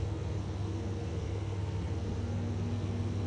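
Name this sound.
crane truck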